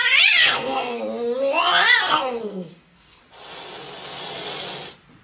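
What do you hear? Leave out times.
A cat yowling: two long, wavering calls that rise and fall in pitch.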